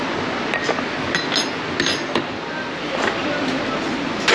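Metal teaspoon and crockery clinking: a string of sharp clinks, several with a high ringing tone, then a short clatter near the end, over a steady café background hum.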